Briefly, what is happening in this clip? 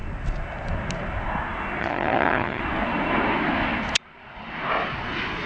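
Jet aircraft engines.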